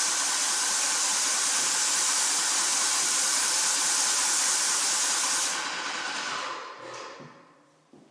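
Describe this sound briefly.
Paint sprayer spraying.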